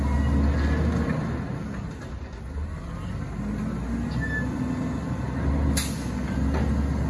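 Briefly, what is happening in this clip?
Autocar ACX front-load garbage truck's engine running with its hydraulics working as the forks lift the Curotto-Can over the cab to dump it into the hopper and lower it again.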